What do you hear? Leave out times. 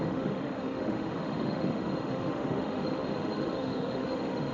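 Jet engines of a Ryanair Boeing 737-800 airliner.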